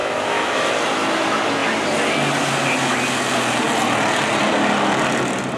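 Street stock race cars' engines running around the oval track, a loud, steady mix of engine noise with one engine note holding steady through the middle.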